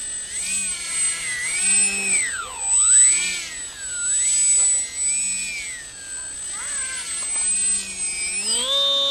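Electric motor and propeller of a Polaris RC seaplane parkflyer whining as it taxis on snow, the pitch swooping up and down over and over as the throttle is blipped. Near the end the pitch jumps up and holds high: full throttle for the takeoff run.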